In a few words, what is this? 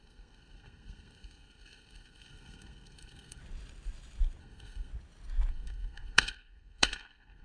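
shotgun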